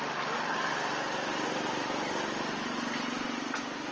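A steady engine drone, with a thin high whine held throughout and one sharp click late on.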